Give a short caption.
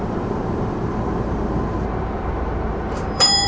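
Standing Tokyu 8500 series train: a steady low rumble from its equipment.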